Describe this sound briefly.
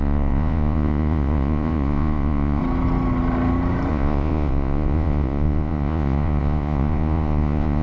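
Off-road vehicle's engine running while driving on a sandy trail.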